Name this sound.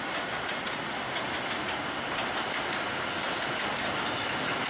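subway train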